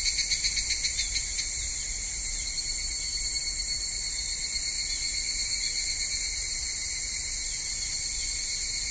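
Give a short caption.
High-pitched insect chirping, like crickets.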